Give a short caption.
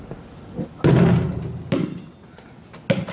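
A basketball bouncing on a concrete driveway.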